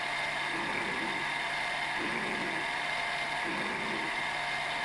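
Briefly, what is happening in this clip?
Milling machine running steadily with a high whine while a home-made form-relieved gear cutter cuts teeth in an oiled steel gear blank on a dividing head, in sped-up footage.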